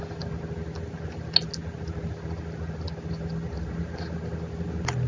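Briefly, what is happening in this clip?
Close-miked chewing of a soft dessert pastry, with many small wet mouth clicks and smacks.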